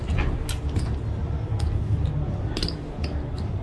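Casino chips clicking against each other as the blackjack dealer takes them from the chip tray and stacks them to pay a winning bet: scattered sharp clicks, with a quick run of them near the end.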